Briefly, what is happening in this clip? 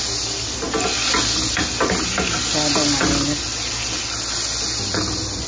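Butter melting and sizzling in a stainless steel skillet over medium heat.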